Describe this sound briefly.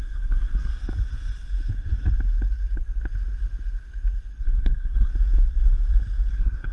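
Wind buffeting an action camera's microphone while skiing downhill, a constant low rumble.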